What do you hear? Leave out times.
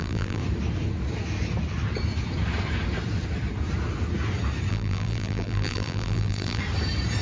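A train rolling past with a steady, heavy rumble of wheels on the rails. Short, high wheel squeals break in now and then.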